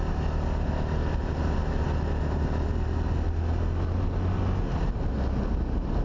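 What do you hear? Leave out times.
Honda XRE300's single-cylinder four-stroke engine running steadily under way, with wind noise on the microphone.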